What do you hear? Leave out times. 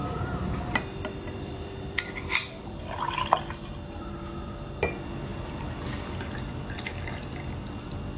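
Milk poured from a jug into a cup and a glass, with several sharp clinks of crockery and glass, over a steady low hum.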